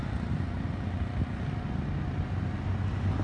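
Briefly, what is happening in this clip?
Steady engine drone and road noise from riding in a moving vehicle along a street with traffic.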